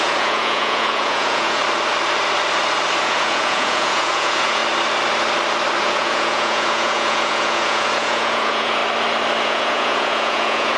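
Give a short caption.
Cabin drone of a Cessna 210D in flight, its six-cylinder Continental engine and propeller running steadily on the landing approach.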